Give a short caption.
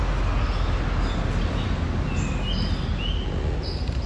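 Several small birds chirping and calling in short, scattered notes over a low rumble of background noise.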